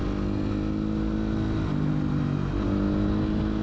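Dirt bike engine running as the bike is ridden along a road, with a steady note. About two seconds in, the engine note dips for under a second, then picks up again.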